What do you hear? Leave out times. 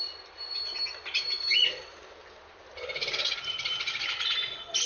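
Budgerigars chirping, chattering and squawking at a seed dish, with wings flapping as birds fly in and land.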